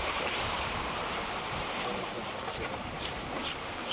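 Surf washing into a rock channel, with wind on the microphone. About three seconds in, a knife starts scraping along a fish's side in short strokes, roughly two a second, as it scales the fish.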